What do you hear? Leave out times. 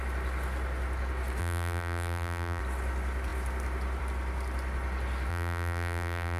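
Fishing boat's engine running steadily with a constant low hum. Light clicks and scrapes come through over it as the catch is sorted by hand on the wooden deck.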